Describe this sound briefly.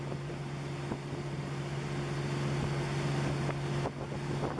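Motorboat engine running steadily at speed while towing a kneeboarder, a constant low hum.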